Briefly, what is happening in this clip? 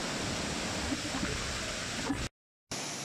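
A large waterfall in heavy flood flow: a steady rush of water pouring over rock and through rapids.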